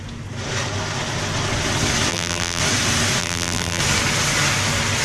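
Wet blended chili paste (chilies, garlic, onion, dried chili) hitting hot oil in a wok and sizzling: a hiss that starts about half a second in, builds, then holds steady.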